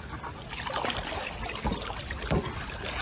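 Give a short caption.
Pool water splashing and lapping around a player shooting basketballs, with three sharp smacks from the balls.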